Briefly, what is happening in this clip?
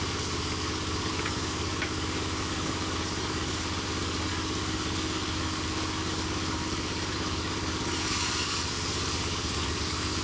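Large sawmill band saw running, its blade ripping wooden planks lengthwise. It makes a steady machine hum under a continuous hiss.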